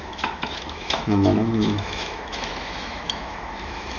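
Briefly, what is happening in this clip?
Scattered light metallic clicks, knocks and scraping as a bicycle-trailer hitch is fitted and tightened onto a bicycle's rear frame by hand.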